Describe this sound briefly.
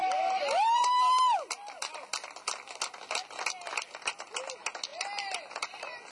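Spectators cheering.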